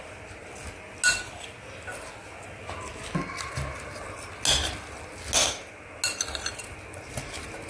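Metal spoon clinking against a glass bowl while stirring fruit salad: a few scattered sharp clinks, the loudest about four and five seconds in.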